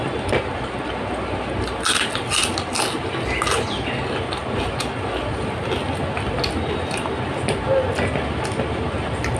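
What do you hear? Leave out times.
Close-up eating sounds: fingers mixing rice and dal on a plate and chewing, with a few sharp crisp clicks.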